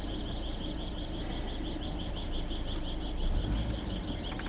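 Steady low rumble of a car's engine and tyres heard from inside the cabin as it rolls slowly. A quick run of short, high chirps repeats several times a second over it and fades near the end.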